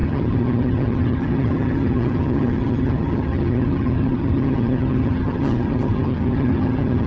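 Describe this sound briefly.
Steady machine hum with a constant low tone, unchanging throughout.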